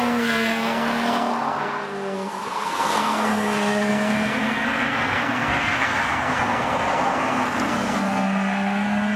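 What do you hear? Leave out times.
Lotus Exige S's supercharged engine at full throttle in several passing shots, its pitch climbing through each gear and dropping at the shifts.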